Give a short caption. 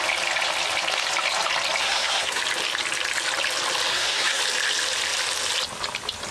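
Masala-coated fish pieces deep-frying in hot oil in a black iron wok.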